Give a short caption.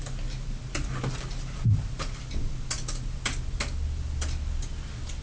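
Light, irregular keystrokes on a laptop keyboard, typing in a sign-in.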